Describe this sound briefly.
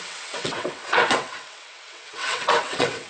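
Pine boards being set onto a wooden shelf frame, knocking and scraping on the rails.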